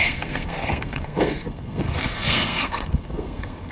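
Knife slicing through slabs of salo (cured pork fat) on a wooden cutting board: a few scraping cuts, then a sharp knock of the blade on the board about three and a half seconds in.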